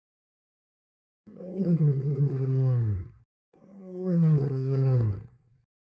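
Lion roaring: two long low roars, each falling in pitch, starting about one and a half seconds in and again about four seconds in, the second a little louder.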